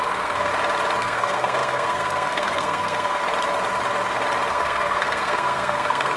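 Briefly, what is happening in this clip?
Milling machine running with an end mill cutting a metal part while the rotary table feeds the part round in an arc. The sound is a steady machining noise with a constant whine.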